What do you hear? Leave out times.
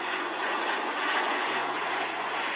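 Turbofan engines of a landing Boeing 767 freighter, a steady jet noise with a faint high whine that fades as the airliner flares and touches down.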